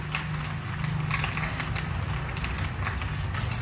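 Food sizzling quietly in a frying pan, with scattered faint crackles over a low steady hum.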